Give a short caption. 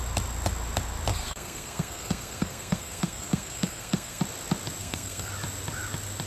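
Thin wooden stakes being hammered into the ground with a hatchet.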